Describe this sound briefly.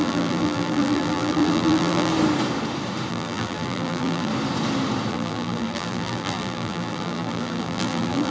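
Waste Management garbage truck's diesel engine running at the curb.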